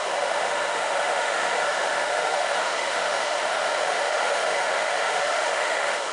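Handheld hair dryer running steadily on wet acrylic paint on a canvas: an even rush of air with a faint motor whine, easing a little near the end.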